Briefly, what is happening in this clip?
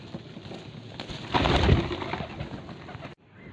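Domestic pigeons cooing while they feed.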